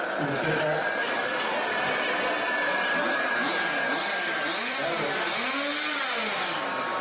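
Several 1/8-scale nitro RC car engines running together in a dense, high whine. Their revs swell up and down in the second half as they are blipped.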